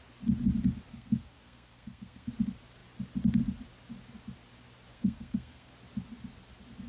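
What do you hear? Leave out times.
Irregular soft low thumps and knocks of hands handling a small circuit board and capacitors on a workbench mat.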